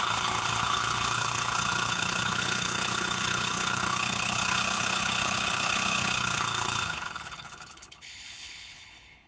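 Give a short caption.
Scratch-built model steam engine running on compressed air from a small compressor, a steady mechanical running sound.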